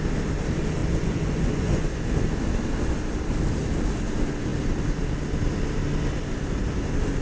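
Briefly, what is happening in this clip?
Honda CB1000R's 998 cc inline-four engine running at a steady cruise, heard from the riding motorcycle.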